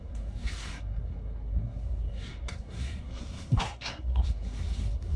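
Eating juicy watermelon: a few short wet bites and slurps, with a sharp click about three and a half seconds in, over a steady low hum.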